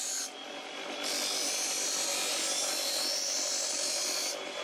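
Steel blade held against a spinning electric grinding wheel, being sharpened: a high grinding rasp in passes that break off briefly about half a second in and again near the end, over the steady hum of the wheel's motor.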